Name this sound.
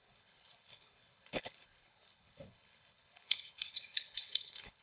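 kitchen utensils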